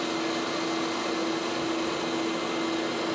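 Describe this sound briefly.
CNC plate drilling machine's spindle cutting steel plate under coolant spray: a steady machine noise with a constant tone and hiss.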